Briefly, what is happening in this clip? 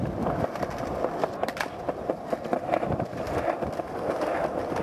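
Skateboard wheels rolling over paving, with repeated sharp clacks of the board striking the ground as tricks are popped and landed.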